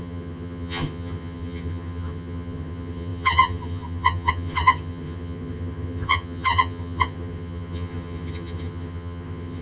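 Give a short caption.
Squeaker in a plush lamb toy squeezed in quick short squeaks.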